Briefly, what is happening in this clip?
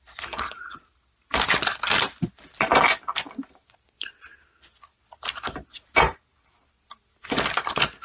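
A tarot deck being shuffled by hand: repeated bursts of card rustling with short pauses between, and a few sharp snaps.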